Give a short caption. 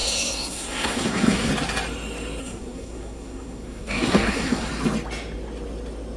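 Diver submerged in a pit of liquid sewage.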